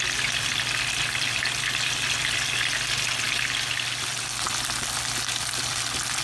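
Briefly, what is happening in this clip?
Fish steaks shallow-frying in hot oil in a pan: a steady sizzle dense with small crackles and pops.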